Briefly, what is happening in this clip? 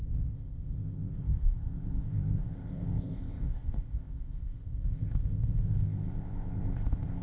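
Hyundai Veloster Turbo's 1.6-litre turbocharged four-cylinder, breathing through a Solo V-Mach 2N1 cat-back exhaust with the resonator in place, heard from inside the cabin.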